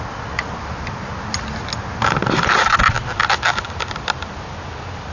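Camera handling noise as the camera is lifted off a table and re-aimed: a few faint ticks, then a cluster of scrapes and clicks about two and a half seconds in.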